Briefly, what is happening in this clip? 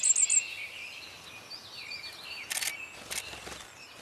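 Common firecrest singing.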